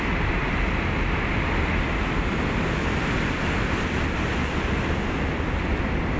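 Steady, loud machinery rumble with a constant noisy hiss in the enclosed vehicle deck of a ro-ro ship; a faint thin high whine sets in about four and a half seconds in.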